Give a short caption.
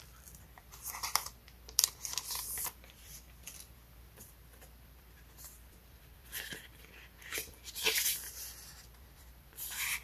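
Printed paper cards and sheets handled up close: soft, intermittent rustles, slides and flicks of paper.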